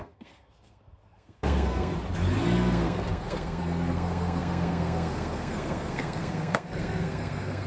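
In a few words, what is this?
truck engine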